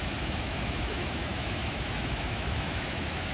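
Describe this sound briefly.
Wachirathan Falls, a large waterfall pouring heavily down a rock face into spray: a loud, steady, even rush of water.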